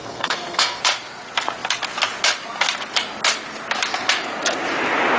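A toy rifle firing or clicking: about a dozen short, sharp clicks at an uneven pace, a few tenths of a second to half a second apart. A steady hiss builds near the end.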